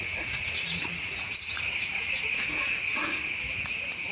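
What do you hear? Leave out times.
Steady high-pitched insect chorus with scattered short bird chirps over it.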